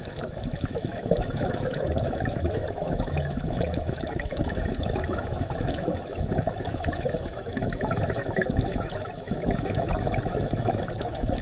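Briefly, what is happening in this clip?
Steady muffled rumble of water heard underwater.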